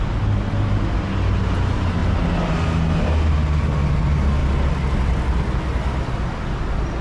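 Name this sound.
traffic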